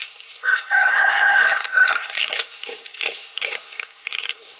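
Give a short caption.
Kittens crunching dry kibble, a dense run of small crisp clicks.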